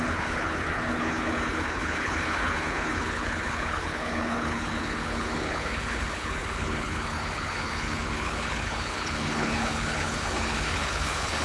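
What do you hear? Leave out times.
Diesel tractor engine running under load as a green John Deere tractor drives back and forth over a maize silage clamp, packing down the chopped maize. The engine note shifts up and down in pitch over a steady low rumble.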